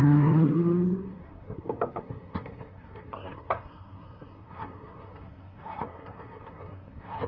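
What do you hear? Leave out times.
A car door shuts and a 1940s sedan's engine revs up, rising in pitch as the car pulls away.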